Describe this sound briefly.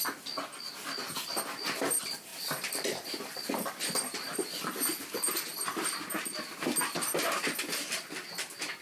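An Australian cattle dog and a white bull terrier play-fighting, with a steady run of short, irregular play noises from the dogs and scuffling on a rug and wooden floor.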